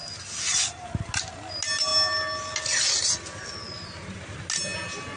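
Metal spatula scraping a thick paste around an aluminium kadai and knocking against the metal, giving a handful of sharp clinks. One clink about one and a half seconds in leaves a bell-like ring.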